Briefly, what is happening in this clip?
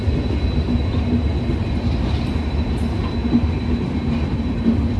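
Passenger coaches of an arriving express train rolling slowly past: a steady rumble of wheels on rail, with a thin, high wheel squeal that wavers in pitch and a few sharp clicks as wheels cross rail joints.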